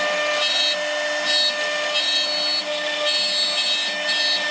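CNC router spindle running with a steady high whine while its ball-nose bit carves hardwood, with an on-and-off hiss as the bit cuts.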